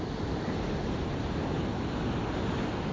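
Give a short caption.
Surf breaking and washing over rocks in a steady rush, with wind buffeting the microphone.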